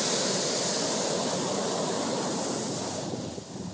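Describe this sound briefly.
Ocean surf breaking and washing up the beach.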